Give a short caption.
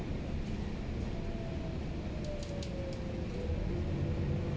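Inside a Scania Citywide 12LF CNG city bus under way: its 9.3-litre five-cylinder Scania OC09 gas engine and drivetrain run with a steady low rumble, and a faint whine glides up and down in pitch as the bus speeds up and slows. There are a few light rattling clicks from the interior fittings.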